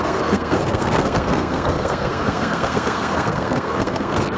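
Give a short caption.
Go-kart driven at racing speed, heard from onboard.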